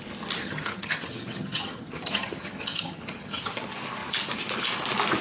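A person biting into and chewing a toasted shawarma wrap: a run of short, irregular crunchy clicks.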